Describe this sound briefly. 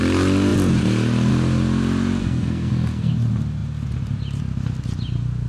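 2001 Yamaha Warrior ATV with a 446 cc stroker single-cylinder four-stroke engine, running and being ridden.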